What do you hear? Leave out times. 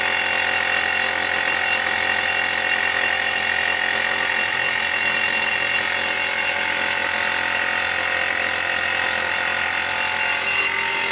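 Compressed-air spray gun and its air compressor running steadily.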